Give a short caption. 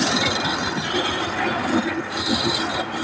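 Hand-held turning chisel cutting into a wooden spindle spinning on a wood lathe. It cuts in several strokes of different lengths.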